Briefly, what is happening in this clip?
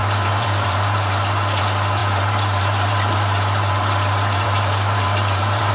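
Steady low electric hum with a hiss, from the holding tank's water or air pump heard through the water.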